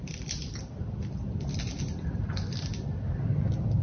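Close-up crunching of raw lettuce being chewed, in three short crackly bursts about a second apart.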